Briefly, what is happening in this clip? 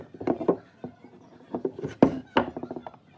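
Shaped wooden boards knocking and sliding against one another and against a wooden workbench as they are handled, with short scrapes of a marking gauge drawn along the wood. The knocks come irregularly throughout.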